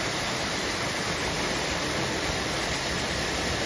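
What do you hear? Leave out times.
Steady rush of running water, even and unbroken throughout.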